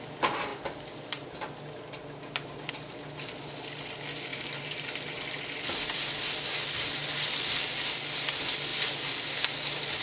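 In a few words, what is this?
frying food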